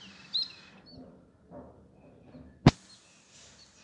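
Small birds chirping in short, curling calls in the first second, over a faint outdoor background. About three seconds in there is a single sharp click, the loudest sound.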